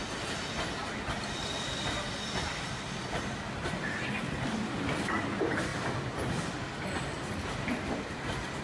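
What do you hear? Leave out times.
Long freight train of loaded open box wagons rolling past along a station platform.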